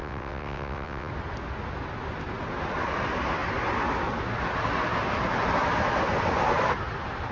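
A passing tanker ship's engine and hull-water noise: a steady low rumble with a rushing sound that swells from about two and a half seconds in, then drops off abruptly about six and a half seconds in.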